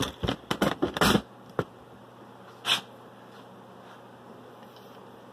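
Handling noise: a quick flurry of rustles, taps and knocks, the loudest about a second in, as the camera is moved and the setup touched. Then two isolated clicks, and a faint low hum in a quiet room.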